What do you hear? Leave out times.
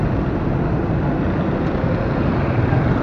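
A motorcycle riding through city traffic: its engine runs steadily under constant road noise, with other vehicles passing close by.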